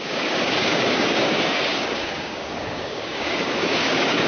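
Small Gulf of Mexico surf breaking and washing up a sand beach at the water's edge, a steady rushing that swells about a second in and again near the end as waves come in.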